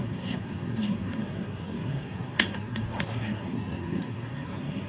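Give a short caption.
Metal spoon clinking and scraping against a ceramic plate and a small steel bowl while eating upma, a few sharp clicks spread through, with soft chewing and mouth sounds in between.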